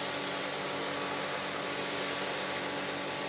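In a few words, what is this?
sizzling food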